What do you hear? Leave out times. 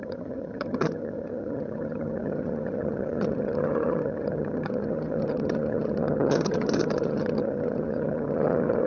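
Bicycle rolling along a rough, narrow asphalt path: a steady hum of tyre and road noise, broken by sharp clicks and rattles as the bike jolts over cracks and bumps.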